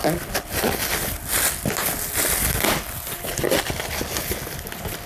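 Packaging being handled and unpacked: crinkling and rustling, with a sharp click about two and a half seconds in.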